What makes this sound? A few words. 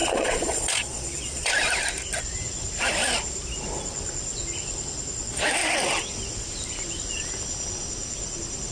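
fishing reel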